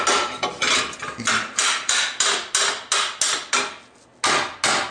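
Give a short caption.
Claw hammer striking a sheet-metal hand on a steel welding table.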